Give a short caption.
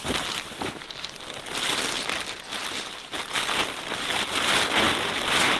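Fabric rustling as a stuff sack is handled and a sleeping bag is pulled out and shaken open by hand.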